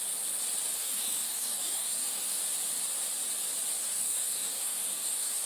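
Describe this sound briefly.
Small waterfall splashing into a shallow rock pool: a steady hiss of falling water, heavy in the treble with little low rumble.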